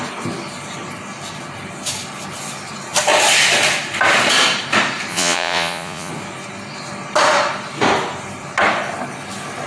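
Irregular sharp knocks and clatters of dishes and a utensil on a kitchen counter, about seven of them, several close together, each dying away quickly.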